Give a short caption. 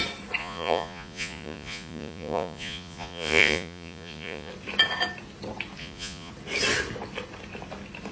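Close-up eating sounds of a person chewing and biting whole boiled eggs in irregular mouthfuls, with a spoon clinking against the bowl now and then.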